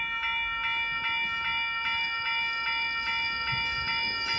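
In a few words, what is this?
crossing bell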